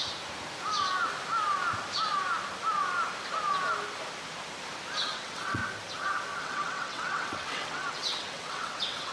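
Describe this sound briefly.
Birds calling.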